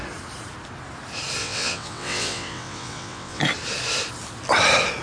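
A man's breathing close to the microphone: several short breaths and sniffs, with a loud puff of breath about four and a half seconds in.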